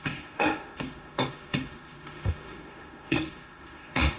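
Metal fork clinking and scraping against a plate while spaghetti is twirled and scooped: about eight short, sharp clicks at uneven intervals.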